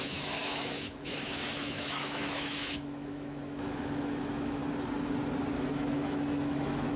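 A compressed-air spray gun hissing at shoe-sole moulds in long blasts, let off briefly twice and stopping about two and a half seconds in. After that a steady low machine hum carries on.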